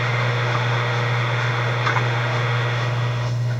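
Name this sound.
vape atomizer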